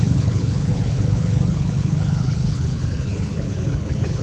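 A deep, steady outdoor rumble with a fainter hiss above it, easing off slightly in the second half, with no distinct events.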